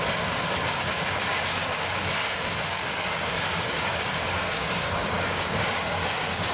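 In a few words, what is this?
steam locomotive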